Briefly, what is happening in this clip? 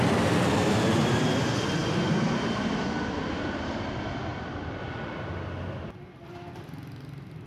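Airbus A320-family jet airliner passing low overhead on landing approach.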